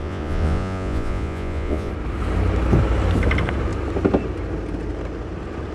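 Low, steady engine rumble from a Ford SUV moving slowly while it takes up the slack on a tow strap hooked to a car in a ditch, with a few faint knocks and clicks.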